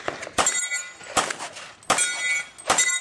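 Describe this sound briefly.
Gunshots during a timed competition stage run.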